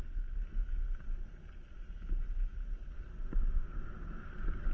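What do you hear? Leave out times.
Mountain bike descending a dirt singletrack at speed: wind buffeting the microphone with a steady low rumble and rushing noise, and an occasional sharp knock as the bike hits bumps.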